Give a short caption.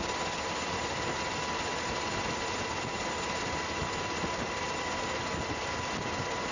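Aircraft engine noise heard from on board: a steady rush with a constant high whine.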